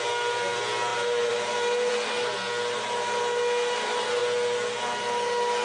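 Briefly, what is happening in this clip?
Bagless upright vacuum cleaner running steadily while vacuuming a rug, its motor giving a loud, even whine.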